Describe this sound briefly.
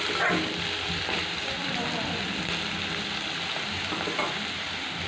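Sliced onions sizzling steadily in hot oil in a metal kadai, being fried till lightly reddish.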